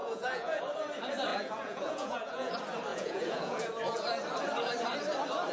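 A crowd of men talking at once: loud, unbroken overlapping chatter with no single voice standing out, as guests greet one another.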